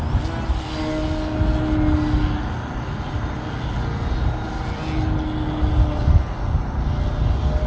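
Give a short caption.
Electric RC aerobatic plane (E-flite Carbon-Z Yak 54) flying high overhead.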